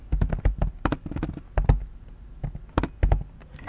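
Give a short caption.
Typing on a computer keyboard: an irregular run of key clicks at an uneven pace, with a few louder keystrokes.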